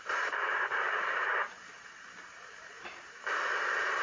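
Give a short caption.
Hiss from a software-defined radio receiver tuned to the 2-metre amateur band.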